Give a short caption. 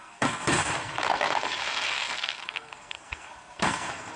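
Aerial fireworks shells bursting with sharp bangs.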